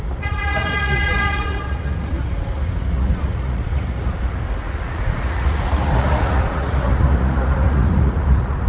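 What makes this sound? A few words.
car horn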